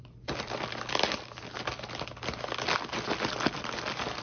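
Clear plastic film wrapping crinkling as it is slit with a small blade and pulled open by hand, starting about half a second in.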